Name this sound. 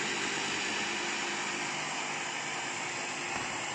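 drill press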